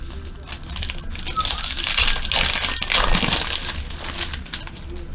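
Foil wrapper of a Panini Crown Royale football card pack crinkling and tearing as it is opened by hand. The rustling comes in irregular bursts and is busiest in the middle.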